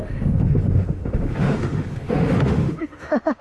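Bathtub sledge sliding over snow: a loud, even rumble mixed with wind on the microphone. It dies away about two and a half seconds in, and short shouts follow near the end.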